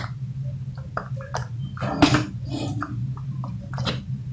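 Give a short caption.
Thick, fully cooked haleem squelching faintly as a wooden spatula stirs and lifts it in a pan, with scattered soft clicks over a low steady hum.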